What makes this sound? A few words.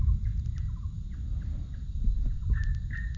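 animal call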